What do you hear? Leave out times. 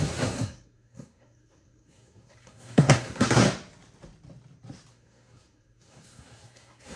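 A cardboard shipping box being opened.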